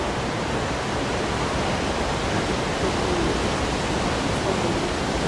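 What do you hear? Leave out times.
Steady rushing outdoor background noise over an open field.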